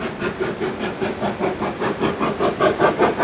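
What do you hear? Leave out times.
NER Q6 0-8-0 steam locomotive working hard as it approaches with a train, its exhaust beating in quick, even chuffs.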